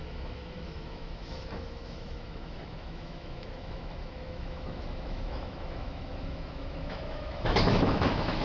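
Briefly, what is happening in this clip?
Tobu Isesaki Line commuter train running, heard from inside the passenger car: a steady low rumble of wheels on rails.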